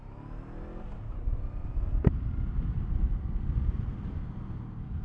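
Honda SCL500's parallel-twin engine pulling away, its pitch rising over the first second. Wind rushing over the microphone then joins the engine's low drone, with one sharp click about two seconds in.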